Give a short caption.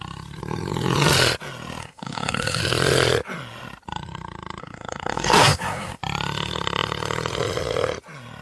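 Jaguar roaring: a long string of rough calls of varying length.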